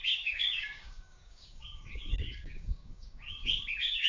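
Several caged red-whiskered bulbuls chirping and calling in three bursts of quick notes, with a low rumble about two to three seconds in.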